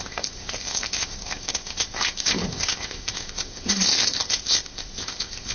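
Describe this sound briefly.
Plastic toy packaging being torn open and crinkled, with many small clicks and taps of hard plastic toy pieces handled on a tabletop.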